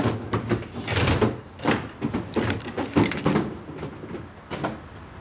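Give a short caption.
A rapid, irregular series of knocks, bangs and clatters.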